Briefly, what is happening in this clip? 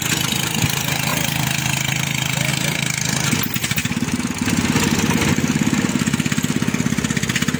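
Rabeta long-tail boat engine running steadily while the boat is under way, a constant drone.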